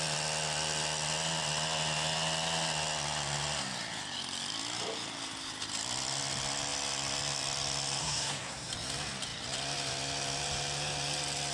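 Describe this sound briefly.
Gas stick edger running at high speed, its blade cutting a line in the turf along a concrete sidewalk.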